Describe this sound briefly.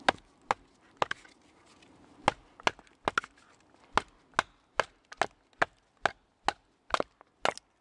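A blade chopping into wood on a chopping stump.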